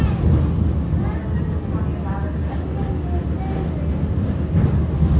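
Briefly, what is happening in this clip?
New York City subway train running through a tunnel, heard from inside the car: a loud, steady low rumble of wheels on rails.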